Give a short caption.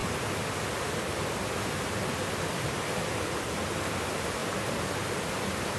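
Steady rush of a rocky forest stream pouring over small cascades.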